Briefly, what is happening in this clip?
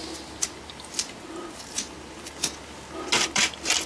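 Old toothbrush bristles being flicked to spatter black paint flecks: a string of sharp, irregular ticks.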